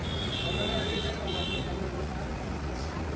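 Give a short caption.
Bus engine idling with a steady low rumble.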